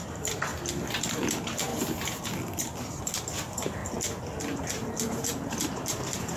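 Irregular sharp snips of hand shears clipping the leaves of a clipped sanh (Chinese banyan-type) topiary tree, several in quick succession at times.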